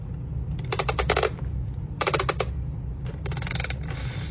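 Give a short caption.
Plastic parts of a Fisher-Price Octonauts Gup-A toy submarine being handled: scattered clicks and two sharp snaps.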